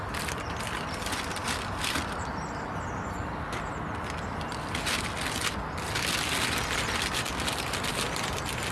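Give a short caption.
Seed potatoes being handled and set into a cardboard egg tray, with light clicks and knocks.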